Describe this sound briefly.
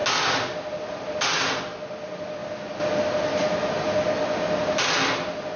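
Steel hammer striking stud-welded shear connectors and pins on a steel plate, bending them over to test the welds.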